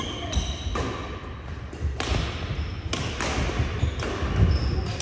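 Badminton doubles rally: several sharp smacks of rackets hitting the shuttlecock, about one a second, echoing in a large hall, with short squeaks of court shoes on the wooden floor and the thud of footfalls.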